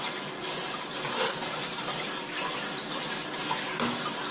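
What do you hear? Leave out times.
Kitchen knife chopping cabbage on a wooden cutting board.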